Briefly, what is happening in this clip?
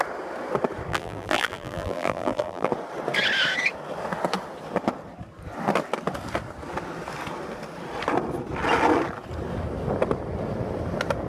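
Skateboard wheels rolling on asphalt with a steady rough rumble, broken by sharp clicks and knocks from the board and wheels.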